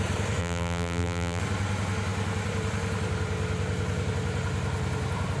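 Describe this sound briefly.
2015 Harley-Davidson Softail Deluxe's air-cooled Twin Cam 103 V-twin engine idling steadily in neutral.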